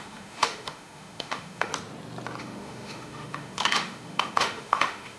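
Plastic toy knife clicking and tapping against a plastic plate and toy fruit as the fruit is cut: a few scattered clicks, then a quicker run of taps near the end.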